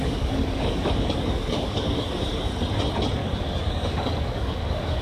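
Train running along the track: a steady rumble with a few scattered clicks from the wheels.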